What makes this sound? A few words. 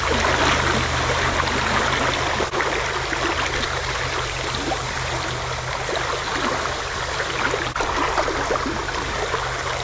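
river water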